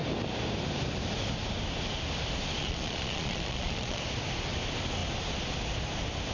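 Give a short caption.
N700-series Shinkansen passing through a station at speed.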